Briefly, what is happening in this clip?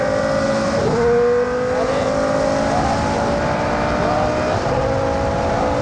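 Prost Formula 1 car's V10 engine running hard at high revs.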